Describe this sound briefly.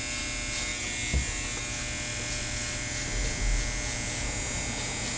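Electric hair trimmer buzzing steadily as it cuts along the nape of the neck.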